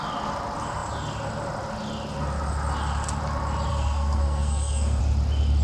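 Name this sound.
animal call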